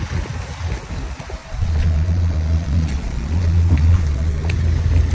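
Wind rumbling on the microphone, easing off briefly between about half a second and one and a half seconds in.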